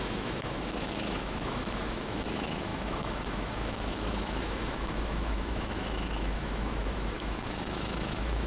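Domestic cat purring faintly and steadily, close to the microphone, in slow waves about every two seconds. A sharp click about half a second in, and a smaller one near the end.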